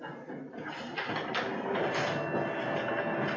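Office photocopier starting suddenly and running a copy: steady mechanical running with a series of clicks.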